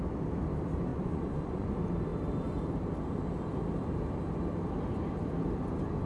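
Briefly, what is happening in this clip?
Steady cabin noise of a jet airliner in flight: engine and airflow noise heard from inside the cabin, with a low steady hum under it.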